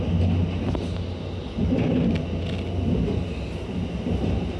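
Kintetsu Ise-Shima Liner electric express train heard from inside the driver's cab while under way: a steady low rumble, with a sharp click about a second in and a louder clatter around two seconds in.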